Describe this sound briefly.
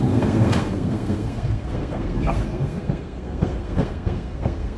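Sanyo Electric Railway 5000 series electric train departing past the platform, a heavy rumble with its wheels clacking over rail joints and a few brief squeals.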